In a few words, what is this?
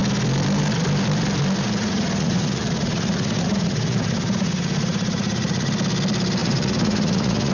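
outboard motor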